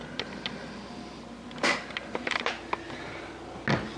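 Handling noise: a few light clicks, then a cluster of taps and rustles about two seconds in, and two sharp knocks near the end, the first of them the loudest.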